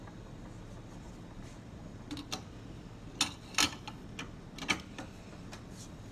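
Sharp metal clicks and clinks as a portafilter is fitted up into the group head of a CBC Royal Synchro T2 espresso machine and twisted to lock against the freshly replaced gasket. The loudest clinks fall near the middle, over a steady low hum.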